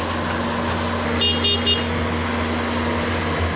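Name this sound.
skid steer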